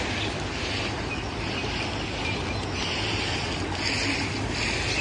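Steady rushing of the fast-flowing Teesta River in flood, with a higher hiss that swells and fades about once or twice a second.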